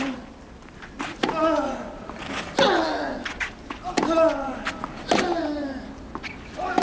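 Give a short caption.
A long tennis rally on a clay court.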